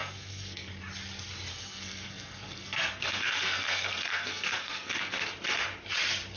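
Eggs frying faintly in a pan under a steady low hum. About three seconds in, a hand sea-salt grinder is twisted over the pan, giving a quick string of short, crunching grinds.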